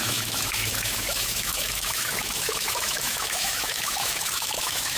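Water seeping through a tunnel's brick and stone lining, running down the wall and splashing onto the floor: a steady trickle with many scattered drips.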